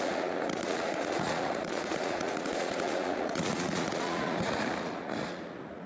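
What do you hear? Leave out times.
Large fireworks display: a dense, continuous crackling of many bursting shells.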